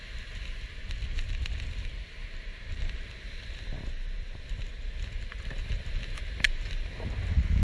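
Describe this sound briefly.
Wind buffeting the microphone over the wash of surf on a gravel beach.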